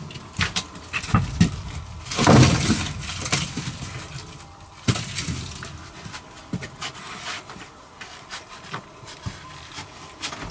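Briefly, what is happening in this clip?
A person moving about and handling gear inside a small stone hut: scattered knocks, clatter and rustling, with footsteps on stone.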